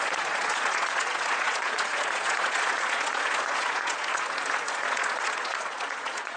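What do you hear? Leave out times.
Large audience applauding.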